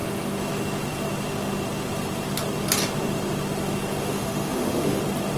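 Steady low room hum, with two short faint scratchy ticks about two and a half to three seconds in, from a plastic wire nut being twisted onto a pair of yellow wires.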